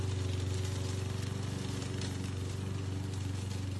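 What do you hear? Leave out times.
Walk-behind gasoline lawn mower engine running steadily at a constant speed.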